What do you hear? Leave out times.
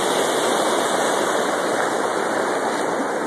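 Fast water rushing and churning white through a narrow rocky channel under a bridge.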